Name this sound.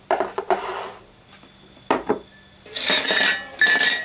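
ice cubes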